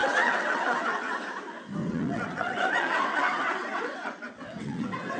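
Comedy-club audience laughing at a punchline, the laughter rising and falling in waves.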